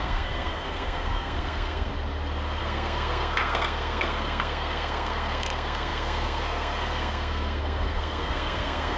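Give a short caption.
Diesel truck engine idling steadily, a deep, even rumble, with a few scattered sharp clicks and knocks.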